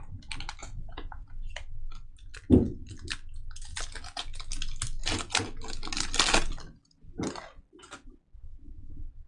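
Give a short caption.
Foil trading-card pack wrappers crinkling and tearing as packs are opened by hand, in a run of short, irregular rustling bursts.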